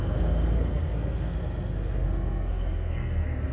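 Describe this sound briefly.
Caterpillar diesel engine of a Peterbilt 389 heard inside the cab, its note falling and rising several times as the driver downshifts through the 18-speed manual transmission.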